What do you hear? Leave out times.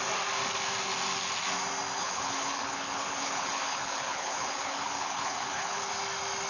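Align T-Rex 450 electric RC helicopter's motor and rotor whining steadily in flight, with a hiss of rotor wash.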